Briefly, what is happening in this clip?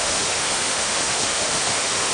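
LPG-fired mobile steam car wash machine running.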